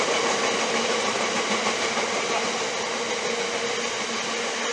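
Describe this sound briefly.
A train approaching.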